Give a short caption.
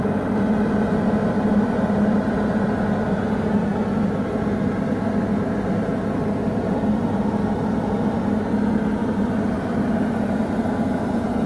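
Diamond DA40 light aircraft's engine and propeller droning steadily in flight, heard from inside the cockpit.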